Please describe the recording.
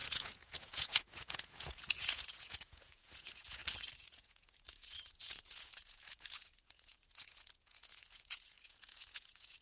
Sound effects > Objects / House appliances
Subject : My uncle fiddling his car keys in his hand while we were out to record the Brame. So this is in a field. Sennheiser MKE600 with stock windcover P48, no filter. Weather : Processing : Trimmed and normalised in Audacity.